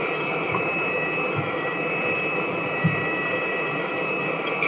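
Steady whine and hiss of aircraft machinery on an airport apron, with a soft low thump about three seconds in.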